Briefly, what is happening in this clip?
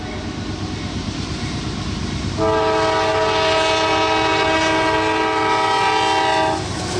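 Approaching CSX freight train, led by AC4400CW and ES44AH locomotives, sounding its multi-note air horn.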